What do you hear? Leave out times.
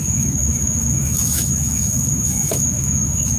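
Wood campfire burning, with scattered sharp crackles and pops over a low rumble. A steady high-pitched drone of night insects runs underneath.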